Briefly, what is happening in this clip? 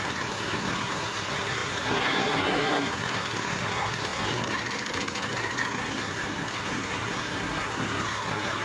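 Diesel tractor engine running steadily under load.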